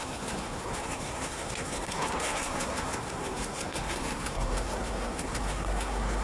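Spice shaker of dry rub being shaken over raw spareribs: faint, rapid, irregular ticking of the rub grains and the shaker.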